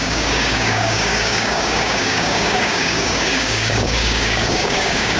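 ICE T high-speed electric multiple unit passing close by at speed: a steady, loud rush of wheels on rails and air along the train.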